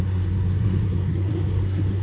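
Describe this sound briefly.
Ducati Monster's V-twin engine running under the rider at low road speed, a steady low drone.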